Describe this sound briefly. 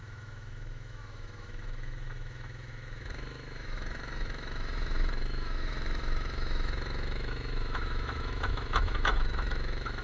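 Avant 218 compact loader's engine running under load as the machine drives up and works its bucket into a dirt pile.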